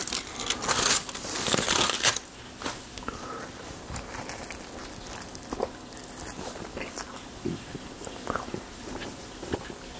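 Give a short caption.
Close-miked biting and chewing of a sausage, egg and cheese bagel sandwich, in irregular bursts of wet mouth sounds and crunches.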